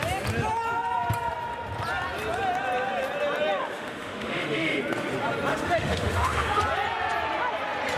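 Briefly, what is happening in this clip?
Indistinct voices in a large fencing hall, with sharp thuds and clicks of fencers' footwork on the piste.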